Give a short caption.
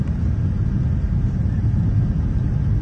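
Steady rumble of engine and airflow noise inside a Boeing 787 cabin on its descent to land, with a faint thin whine held above it.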